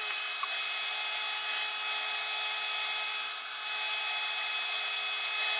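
Makeblock Laserbox Pro laser cutter running while it cuts cardboard: its ventilation fan, air pump and gantry motors make a steady whir with several high whining tones, sped up in a time-lapse.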